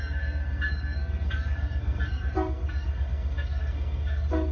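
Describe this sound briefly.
Union Pacific diesel locomotives (SD59MX and SD70AH) running slowly past at close range with a deep, steady engine drone.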